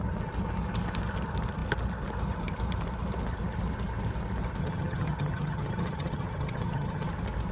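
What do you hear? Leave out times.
Light aircraft engine and propeller running steadily, heard from inside the cabin of a high-wing floatplane on the water.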